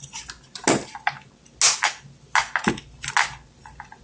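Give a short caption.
Scattered light clicks and taps of a small hand tool and plastic RC car parts as the front bumper screws are worked out.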